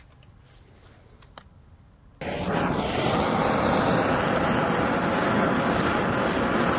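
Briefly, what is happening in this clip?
A few light clicks of tools.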